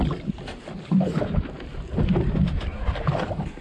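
Wind buffeting the microphone and water slapping against the hull of a small boat on open water, an uneven low rumble with scattered knocks.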